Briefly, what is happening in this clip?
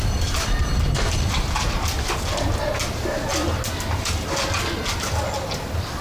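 Domestic pigeons cooing in their loft cages, with scattered clicks and knocks from the cages and feeders being handled.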